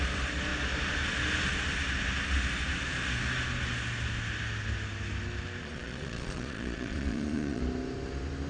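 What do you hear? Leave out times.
Sport motorcycle engine running while riding at city speed.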